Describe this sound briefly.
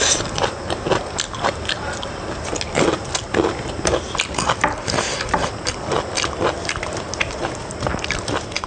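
Eating sounds of rice and curry eaten by hand: chewing with many small clicks and crackles, and fingers mixing rice and curry on a stainless steel plate.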